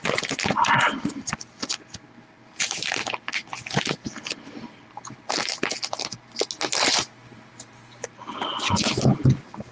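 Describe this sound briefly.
Clear plastic trading-card holders and sleeves being handled, in a few short spells of crinkling, scraping and clicking with quiet gaps between.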